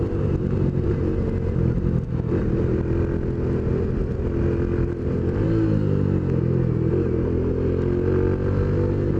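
Dafra Zig 100cc scooter engine running while riding along, heard from the handlebars. Its note dips and then rises again a little past halfway, over a steady hiss of road and wind noise.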